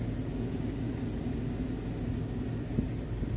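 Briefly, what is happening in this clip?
Scania R truck's diesel engine idling steadily.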